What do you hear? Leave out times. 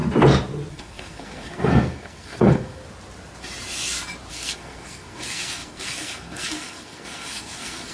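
A few dull knocks.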